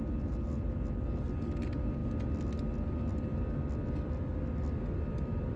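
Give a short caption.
Airbus A319 jet engine and airflow heard inside the passenger cabin while climbing out after takeoff: a steady, loud rumble with several steady whining engine tones held at one pitch.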